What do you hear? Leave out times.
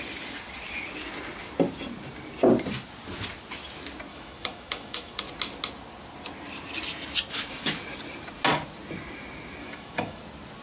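Snap-off utility knife blade scraped over the old wooden horn of a hand plane, in irregular runs of short scraping strokes. A few sharp clicks are mixed in.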